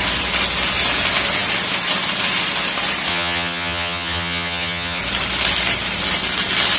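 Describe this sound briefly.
Diced potatoes frying in hot grease in a cast-iron skillet on high heat.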